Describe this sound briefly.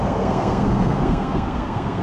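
Street traffic: a vehicle passing slowly.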